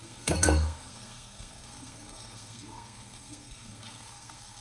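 Floured pieces of fish sizzling in hot oil in a frying pan, a steady hiss, with a loud clattering knock about half a second in.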